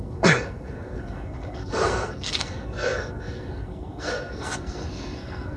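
A man breathing hard and gasping from the exertion of a long unbroken set of push-ups. There are short, sharp breaths about once a second, the loudest a falling gasp about half a second in.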